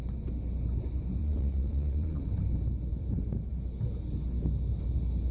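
Wind buffeting the microphone on an open boat at sea, gusting unevenly over a steady low rumble.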